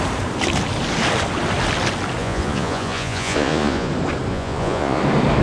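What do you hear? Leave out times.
Ocean surf washing in over the shallows: small waves breaking and foam hissing, the sound swelling and easing with each wash.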